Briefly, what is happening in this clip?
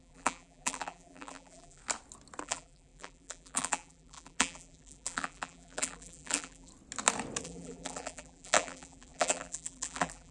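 Dry gray clay being bitten and chewed.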